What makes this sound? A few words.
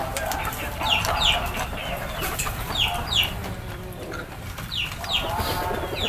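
chicken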